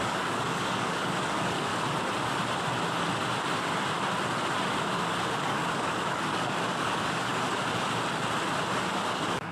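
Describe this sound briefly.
Steady outdoor rushing noise with no distinct events.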